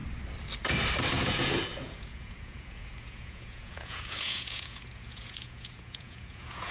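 Handling and movement noise from someone crouching and shifting about: rustling and scuffing, with one loud burst of noise lasting about a second, starting about half a second in, and a few small clicks later on. A faint steady low hum runs underneath.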